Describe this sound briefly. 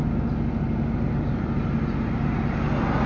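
Case IH STX 375's six-cylinder diesel working steadily under load, pulling a disc through field stubble: a constant low engine drone.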